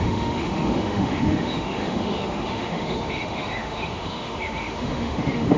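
Many small birds chirping and singing in quick, overlapping short notes over a low wind rumble. Near the end the low rumble swells as thunder begins to roll in.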